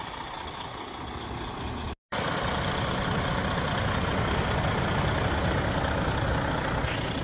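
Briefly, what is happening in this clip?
Semi-truck diesel engine idling steadily, a low rumble that swells and eases in level.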